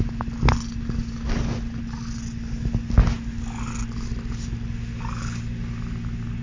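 Sphynx cat purring steadily, close up. A few soft thumps break in during the first half, the loudest about three seconds in.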